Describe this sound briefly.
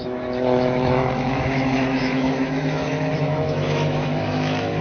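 Race car engines running on a road course as several cars go by in turn, the pitch shifting up and down with gear changes, louder in several swells as cars pass close.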